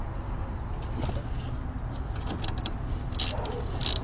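Wrenches on a bolt and nut: a few short, irregular metallic clicks and jingles as 10 mm wrenches tighten an M6 bolt on a transmission cooler's mounting bracket.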